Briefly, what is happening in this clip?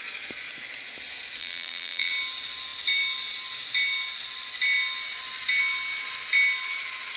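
Sound-equipped HO scale Intermountain FP9 model locomotive running with its decoder's diesel engine sound coming through its small speaker, over wheel noise on the track.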